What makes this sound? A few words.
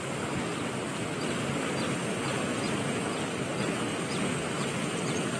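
bird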